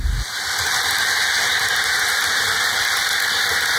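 Model steam train running along the track: a steady, even hiss with no clear rhythm.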